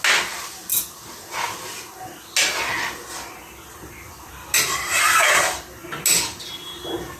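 Steel ladle scraping and clinking against a steel kadai as a thick rajma curry is stirred, in several separate strokes.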